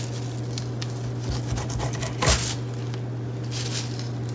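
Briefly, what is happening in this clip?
A knife slicing along a small fish's bones while filleting it, with scattered faint scrapes, clicks and crinkles of plastic sheeting.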